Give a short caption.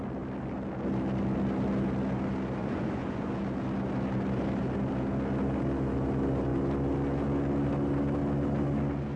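Airboat's engine and large air propeller running at speed: a loud, steady drone with a layered engine hum.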